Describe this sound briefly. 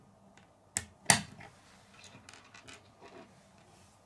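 Plastic K'nex pieces clicking and clattering as rods are snapped into connectors and parts are picked out of a loose pile on a wooden table.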